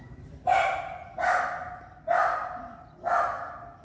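A dog barking four times, about a second apart, each bark loud and echoing briefly.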